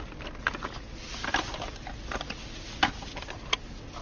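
Rummaging through trash inside a dumpster: rustling with scattered sharp clicks and knocks as bags and items are moved about.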